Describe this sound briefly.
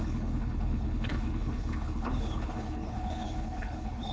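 GMC Yukon Denali's V8 engine idling steadily, with a few clicks and knocks over it.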